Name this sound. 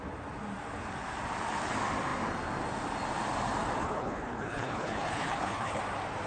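fire engine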